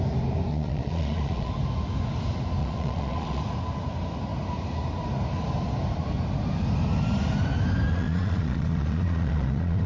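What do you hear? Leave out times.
Qantas Airbus A330-300's twin jet engines spooling up for takeoff.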